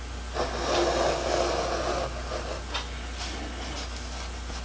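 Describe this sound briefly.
A pen writing on a lined notepad clipped to a clipboard: faint scratching strokes.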